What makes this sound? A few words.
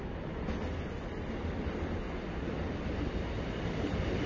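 commuter train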